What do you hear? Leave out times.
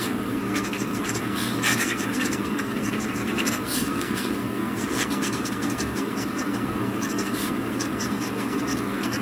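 Fine nib of a Platinum fountain pen scratching lightly across paper while writing, in short irregular strokes, over a steady low hum.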